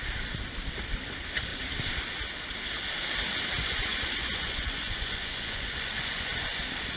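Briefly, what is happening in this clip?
Water rushing and splashing steadily along the hull of a heeled sailboat close reaching at about 5 knots in a strong breeze, with gusty wind rumble on the microphone.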